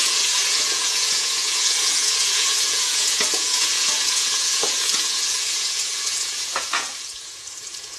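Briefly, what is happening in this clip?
Chopped vegetables sizzling as they fry in hot oil in a pressure cooker and are stirred.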